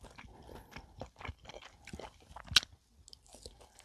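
Close-miked chewing with wet mouth clicks and smacks, with a sharp louder click about two-thirds of the way through.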